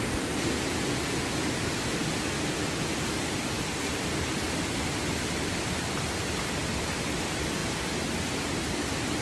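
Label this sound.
flowing water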